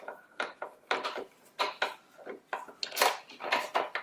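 Screwdriver working the mounting screw of an e-bike's speed sensor on the chainstay, to take the sensor off: a run of short, irregular scraping and clicking strokes of metal on metal.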